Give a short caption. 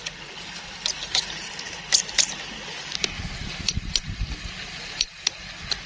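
A digging tool picking and scraping at gravelly ground around a buried stone: sharp clicks and taps of pebbles and grit, coming in irregular quick runs.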